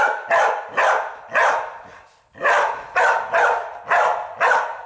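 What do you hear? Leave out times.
Young red-nose pit bull barking over and over at a green iguana, the territorial barking of a guard dog at an intruder.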